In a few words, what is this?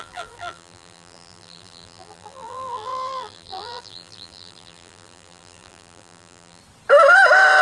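rooster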